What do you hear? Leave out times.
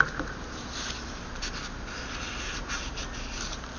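Paper rubbing and scraping as hands press and smooth a glued cardstock panel flat.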